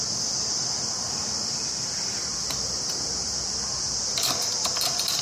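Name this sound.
phone holder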